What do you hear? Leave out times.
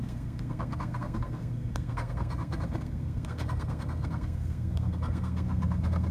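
A coin scraping the scratch-off coating from a paper lottery ticket, in four quick bursts of rapid strokes.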